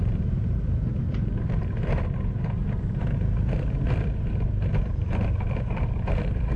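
Riding a motorbike through city traffic: steady road and engine noise with a low wind rumble on the microphone, and faint passing traffic sounds.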